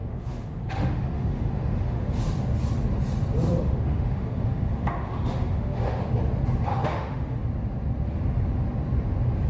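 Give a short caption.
Steady low mechanical rumble throughout, with scattered light clicks and knocks.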